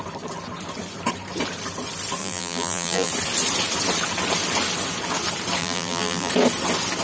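Thick sugar syrup sizzling and bubbling in a metal pan as whole amla are stirred through it with a wooden spatula, the hiss growing louder after a couple of seconds. The spatula knocks against the pan twice, the louder knock about six and a half seconds in.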